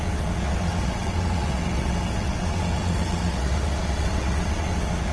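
Engine of a 1957 Ford Fairlane 500 Skyliner idling steadily, a low even hum that fades in at the start and fades out near the end.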